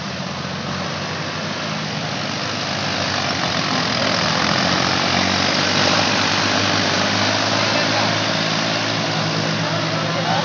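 Diesel tractor engines running under load as they pull tillage implements through wet paddy mud for puddling. The nearest engine, a red Massey Ferguson's, grows louder over the first half as it passes close, then holds steady.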